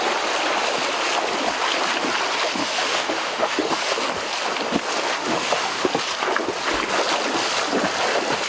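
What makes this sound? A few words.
stream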